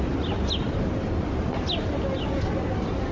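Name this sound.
bird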